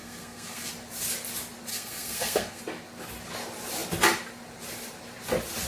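A few short knocks and clatters of kitchen things being handled, about two and a half seconds in, around four seconds and again twice near the end, over a steady low hum.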